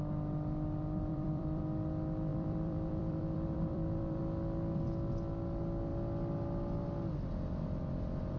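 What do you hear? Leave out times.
BMW M440i's turbocharged straight-six with an AC Schnitzer exhaust, pulling at autobahn speed over steady road and wind noise.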